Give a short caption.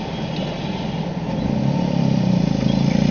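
Steady vehicle engine and road noise.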